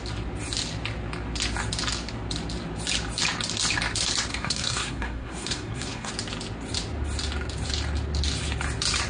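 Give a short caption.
Aerosol spray paint can hissing in many short bursts.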